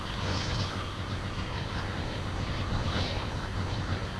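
Steady outdoor background noise with a few faint bird chirps now and then.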